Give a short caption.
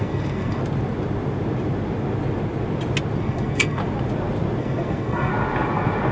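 Steady low rumble of an Airbus A330-300's engines and airframe heard from inside the passenger cabin as the aircraft rolls along the ground after landing.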